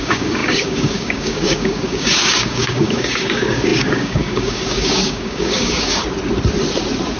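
Hands sliding and pressing over the plastic cover film of a diamond painting canvas: faint swishing strokes with small crinkles, the longest and loudest swish about two and a half seconds in.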